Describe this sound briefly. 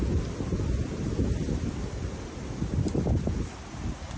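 Wind buffeting the microphone: a low rumble that swells and dies away in gusts.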